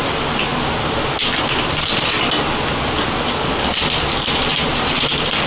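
Plastic biscuit packet crinkling and rustling as it is handled, heard as scattered light crackles starting about one and a half seconds in.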